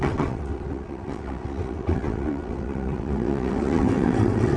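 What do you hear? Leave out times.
JR East E233-0 series electric train running, heard from inside the car, its wheels clacking over the rail joints of unwelded jointed track.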